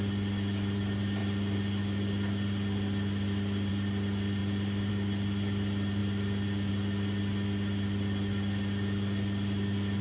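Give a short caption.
A steady low hum with faint hiss, unchanging throughout, with nothing else happening.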